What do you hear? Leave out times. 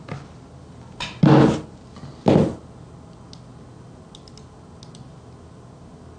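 A quiet room with a few faint clicks and taps from a pen and hands on the desk.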